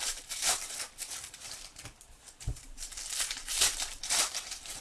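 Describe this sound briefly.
Prizm basketball trading-card packs being torn open.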